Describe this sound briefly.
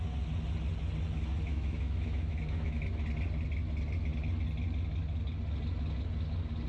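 Classic cars driving slowly past one after another, their engines making a steady low rumble.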